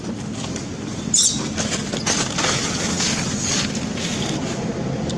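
Dry fallen leaves rustling and crunching, with a sharp rustle about one and a half seconds in and a denser stretch of crunching from about two to four seconds in, over a steady low rumble of wind on the microphone.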